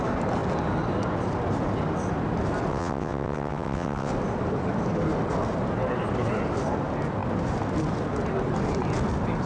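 Steady outdoor urban ambience: a continuous wash of traffic noise with the voices of people nearby talking.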